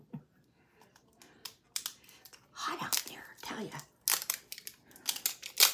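Crinkling plastic packaging and a run of short, sharp clicks as a small packaged car air freshener is handled and picked at to open it.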